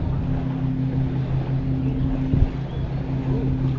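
Small boat's motor running steadily at low speed, a low even hum, with wind noise on the microphone. A single knock about two and a half seconds in.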